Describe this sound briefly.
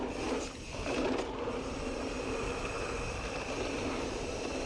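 Mountain bike ride on a dirt trail: a steady rush of wind on the helmet-mounted microphone and tyre noise.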